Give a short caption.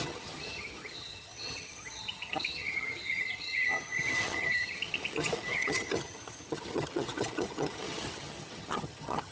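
Palette knife dabbing and scraping oil paint onto a canvas: a run of short, sharp taps and scrapes. Birds call and chirp behind it.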